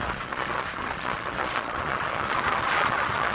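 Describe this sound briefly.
Wind rushing over the microphone of a moving vehicle, with steady road and engine noise.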